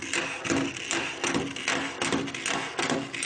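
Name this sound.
machine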